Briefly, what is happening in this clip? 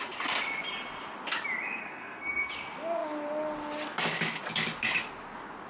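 Sharp knocks and clanks, a dozen or so in irregular clusters, as an Outsunny retractable awning's metal cassette is handled and lifted onto its wall brackets from a stepladder.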